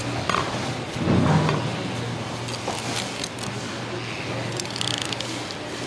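Filleting knife clicking and ticking as it runs along a salmon's backbone and rib bones, over a steady low hum of background noise. A brief louder rumble comes about one and a half seconds in.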